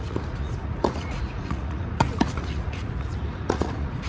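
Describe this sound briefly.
Tennis ball hit by rackets and bouncing on a hard court: a run of sharp pops at irregular intervals.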